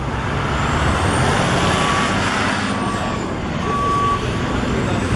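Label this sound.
reversing alarm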